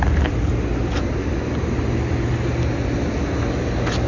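Steady low outdoor rumble of background noise, with a faint click about a second in and another about four seconds in.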